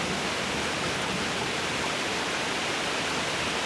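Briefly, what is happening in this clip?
Steady rain storm, a dense even hiss of rainfall.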